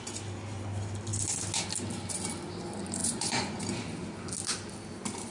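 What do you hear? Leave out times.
Whole green chillies dropped one by one into a stainless steel mixer-grinder jar of mustard and poppy seeds, making a series of light, irregular taps and clicks.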